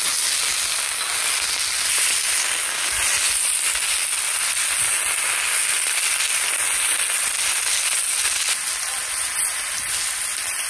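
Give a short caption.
Meat and vegetables sizzling steadily on a stainless steel griddle over a wood-burning camp stove, with metal tongs turning the meat.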